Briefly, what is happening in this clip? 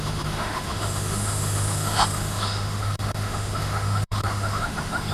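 Riverbank ambience of many small birds chirping and trilling in quick repeated notes, over a steady low hum.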